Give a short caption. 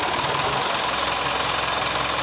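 Engine of a tipper lorry running steadily while its raised bed empties a load of sand.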